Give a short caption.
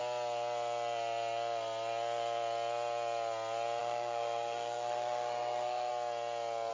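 STIHL two-stroke chainsaw at full throttle ripping a coconut log lengthwise, holding a steady pitch.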